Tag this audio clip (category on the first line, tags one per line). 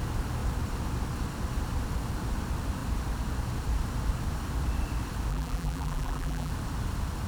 Soundscapes > Nature
field-recording
nature